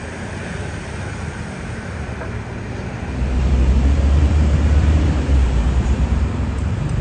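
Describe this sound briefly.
Road traffic passing the stall.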